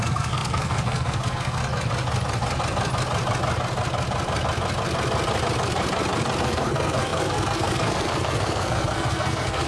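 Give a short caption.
Antique tractor engines running at low speed as tractors drive slowly past, mostly a John Deere two-cylinder row-crop tractor.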